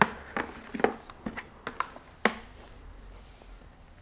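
Light plastic clicks and taps, about eight in the first two and a half seconds and fainter after. They come from the clear dust cup and handheld motor unit of a Shark Vertex DuoClean stick vacuum being handled and pulled apart.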